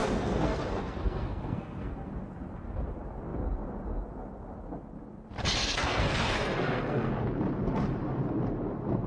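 Two loud booming crashes, each rolling away in a long rumble. The first comes at the start and fades over about five seconds; the second breaks in sharply about five and a half seconds in.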